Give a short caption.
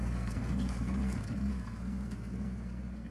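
Ford F-250 pickup truck driving slowly on a dirt trail.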